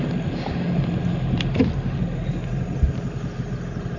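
Boat engine idling with a steady low hum. A couple of short knocks come about one and a half seconds in, and a low thump about three seconds in.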